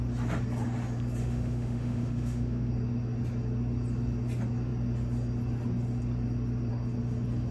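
A steady low hum with a few faint clicks scattered through it.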